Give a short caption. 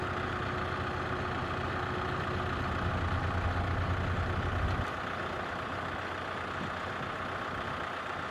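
Tractor diesel engine idling steadily.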